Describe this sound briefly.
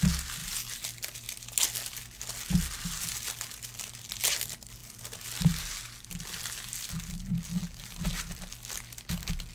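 Foil trading-card pack wrappers crinkling and tearing open, with cards flicked and shuffled in the hands.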